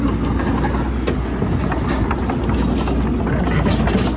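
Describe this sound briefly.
Komatsu D31PX crawler bulldozer's diesel engine running steadily, under a clatter of short knocks and scrapes from the machine working.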